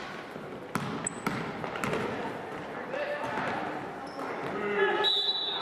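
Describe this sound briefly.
Basketball bouncing on a hardwood gym floor during play, under spectators' and players' voices echoing in the gym.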